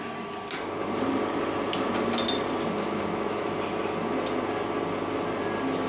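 A sharp clack about half a second in, then the steady hum of a La Marzocco espresso machine's pump as an espresso shot starts brewing, with a few light glass clinks.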